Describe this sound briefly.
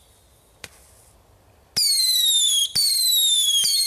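Bright Star Fireworks Screaming Ion Storm 200-shot barrage firing screaming mini missiles.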